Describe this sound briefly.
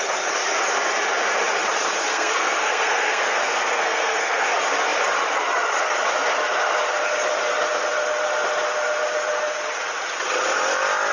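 Electric commuter train passing close by at a level crossing: a steady rumble of wheels on rail.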